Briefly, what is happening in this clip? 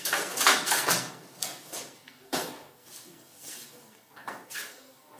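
Table-football game in play: a series of irregular sharp knocks and clatters from the ball being struck and the rods banging.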